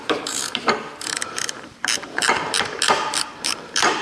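Hand ratchet wrench clicking as a bolt is tightened, in short irregular runs that get louder about halfway through.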